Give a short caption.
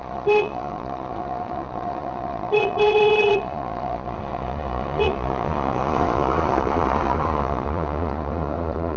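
A scooter horn honked repeatedly over the steady wind and road noise of riding.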